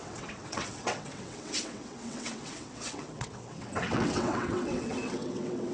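Entrance door being opened and passed through: a few sharp clicks and knocks, then steadier room noise from about three and a half seconds in.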